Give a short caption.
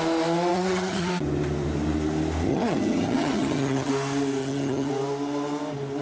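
Motorcycle engine revving and held at high revs.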